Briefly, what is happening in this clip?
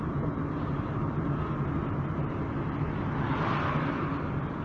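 Engine hum and road noise of a vehicle driving along a road, heard from the vehicle itself.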